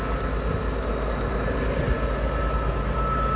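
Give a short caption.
Union Pacific freight locomotives, an SD70ACe and a GE AC4400, working hard upgrade with a fully loaded train: a low, steady diesel rumble that grows slowly louder as the train approaches.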